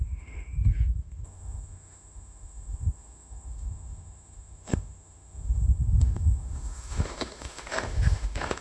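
Footsteps of a person walking: quiet footfalls at first, then footsteps crunching on gravel from about six and a half seconds in.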